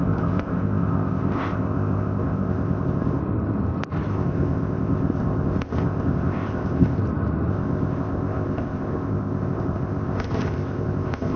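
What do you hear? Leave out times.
Steady engine and road noise of a car on the move, heard from inside the cabin, with occasional light clicks and knocks.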